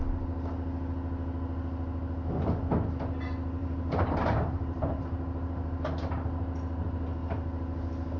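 Inside a 1915 Ringhoffer tramcar: a steady hum with about six separate knocks and creaks from the car, scattered through the stretch.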